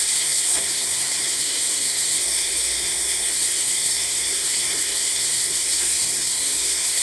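Kitchen faucet running a steady stream into a stainless steel sink filling with water under a thick layer of bubble-bath foam: an even, unbroken hiss of running water.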